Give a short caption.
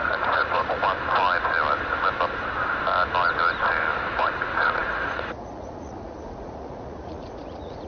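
Air traffic control radio transmission.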